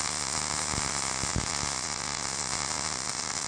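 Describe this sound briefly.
MIG welding arc burning Rockmount Polaris MIG wire onto a painted, rusty pipe: a steady hiss with occasional sharp pops.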